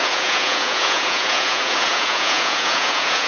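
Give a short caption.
Several vertical form-fill-seal sachet packaging machines running together: a steady mechanical clatter with a continuous hiss.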